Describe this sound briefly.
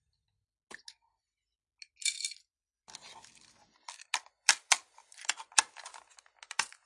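Small plastic and tin cosmetic cases handled by hand: a dense run of sharp clicks, taps and crackles as the cases are opened and their contents shaken and scraped out onto a tray of slime.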